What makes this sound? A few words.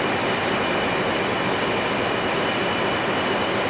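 machinery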